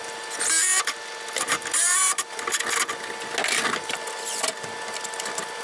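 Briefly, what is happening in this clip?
Cordless drill-driver running in repeated short bursts, driving screws into a wooden frame, with knocks and clunks of the boards being handled in between.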